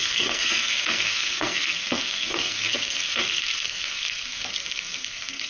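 Onion pieces sizzling in hot oil in a metal kadai, stirred with a metal spatula that scrapes and clinks against the pan about twice a second; the stirring eases off in the second half.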